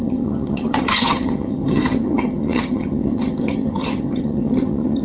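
A person biting into a topping-laden Doritos chip and chewing it: one loud crunch about a second in, then a run of softer, repeated crunches as it is chewed.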